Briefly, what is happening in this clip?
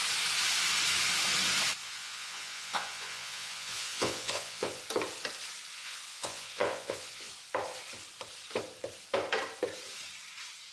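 Minced pork sizzling in a nonstick frying pan.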